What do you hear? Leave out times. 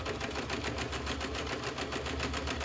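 Electric sewing machine running and stitching through layered upholstery fabric.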